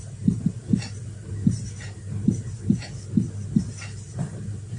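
Marker writing on a whiteboard: a run of short, dull knocks at an uneven pace as the strokes land on the board, over a steady low hum.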